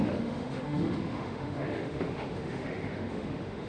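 Crowd noise: many voices talking over one another, with a brief louder burst just after the start.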